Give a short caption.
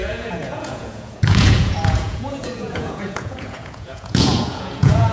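Badminton practice in a gymnasium.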